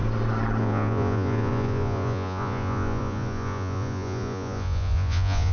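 A steady low hum with faint overtones, dropping lower and growing louder about four and a half seconds in, then cutting off abruptly.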